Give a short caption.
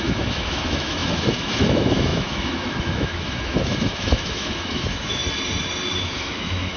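Freight train of container flat wagons passing behind a Class 66 diesel locomotive.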